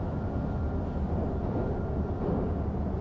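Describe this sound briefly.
Moskva-2020 Moscow Metro train running through the tunnel: a steady low rumble with a high drifting whine from the traction drive and occasional clicks over rail joints.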